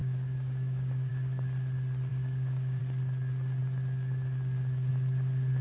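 A steady low hum-like tone from the sound source driving the vibrating glycerin, held on one pitch with fainter higher overtones above it.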